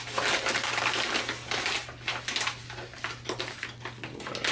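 Mailer envelope being torn open and its packaging handled, in irregular crackling rustles and rips, loudest near the end.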